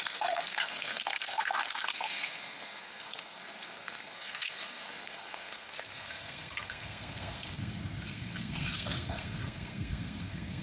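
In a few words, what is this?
water splashing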